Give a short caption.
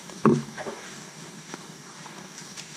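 Footsteps pushing through tall grass and brush on soft, swampy ground.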